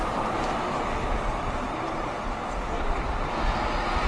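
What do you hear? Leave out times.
Steady low rumble of urban background noise, with no single sound standing out.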